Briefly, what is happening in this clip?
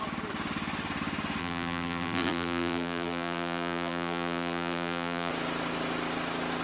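Woodland Mills HM130 MAX portable band sawmill running, its gas engine holding a steady speed while the band blade is pushed through a log.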